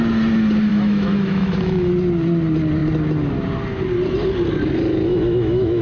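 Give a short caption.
Yamaha Banshee quad's two-stroke twin engine running under throttle, its pitch wavering as the throttle is worked.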